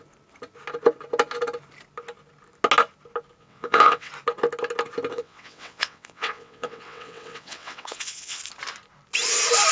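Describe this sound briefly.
Makita trim router running at a high whine while routing hinge recesses through a hinge jig, its pitch dipping briefly as it cuts.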